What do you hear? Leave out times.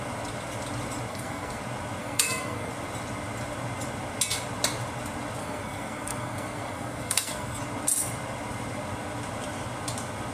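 Metal spatula and spoon clinking and scraping against a stainless steel wok as stir-fried noodles are tossed, in scattered separate strikes.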